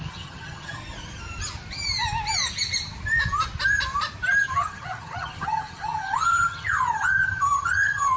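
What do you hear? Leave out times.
Black-throated laughingthrush singing loud, varied whistled phrases of quick rising and falling notes, in bursts with short pauses between them. One phrase is a run of even repeated notes.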